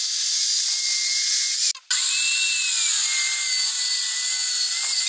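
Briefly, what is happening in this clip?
Corded circular saw running and cutting through an 18 mm MDF board, a steady high whine and rasp.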